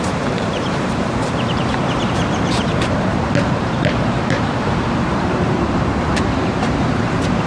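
A basketball bouncing three times on a hard outdoor court, about half a second apart, over steady outdoor background noise.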